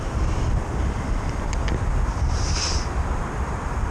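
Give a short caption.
Wind buffeting the camera's microphone, a steady low rumble, with a few sharp clicks late on.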